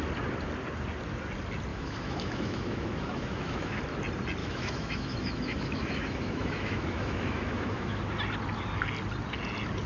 River Odra waterfront, Słubice, Polen - River Odra waterfront facing West, Slubice / Frankfurt (Oder) - echoes and eight rowers
River Odra waterfront facing West, Slubice / Frankfurt (Oder) - echoes and eight rowers. Voices of children echoing over the water surface, sports rowers train in an eight oars with coxswain. [I used the Hi-MD-recorder Sony MZ-NH900 with external microphone Beyerdynamic MCE 82]